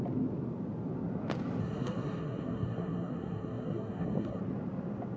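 Steady low background rumble, with a single sharp click about one and a half seconds in.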